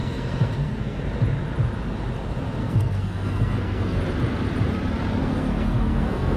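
Street traffic: motor vehicle engines running with a steady low rumble.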